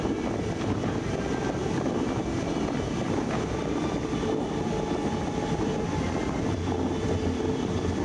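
Steady rushing roar of many tall fountain jets spraying and the water falling back onto the lake surface.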